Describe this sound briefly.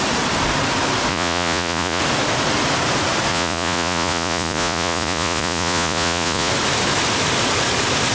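Small waterfall cascading over rock into a pool: a steady, even rush of falling water.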